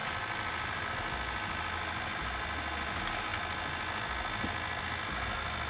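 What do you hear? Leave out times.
KitchenAid stand mixer's motor running steadily, driving a pasta roller attachment as a sheet of dough is fed through the rollers.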